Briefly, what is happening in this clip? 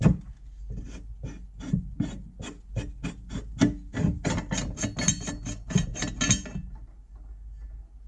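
Rusty cast-iron retaining ring of a vintage hand-crank meat grinder being unscrewed by hand.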